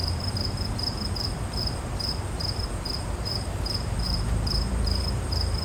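A cricket chirping steadily, short high chirps repeated about two to three times a second, over a low rumble that grows a little louder about three and a half seconds in.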